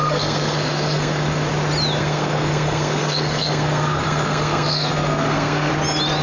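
Outdoor birdsong: many short, high chirps scattered throughout, with a longer steady whistled note about three and a half seconds in. A faint steady low hum runs underneath.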